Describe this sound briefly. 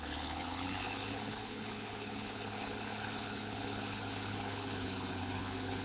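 Caterpillar D6R XL bulldozer's diesel engine running steadily.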